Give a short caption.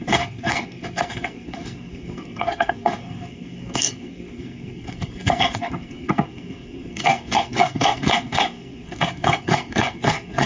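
Kitchen knife chopping an onion on a wooden cutting board.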